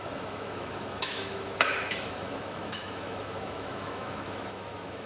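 A metal utensil knocking against a stainless steel pot while stirring raw chicken pieces: three short ringing clinks about a second apart, the middle one the loudest, over a steady low hum.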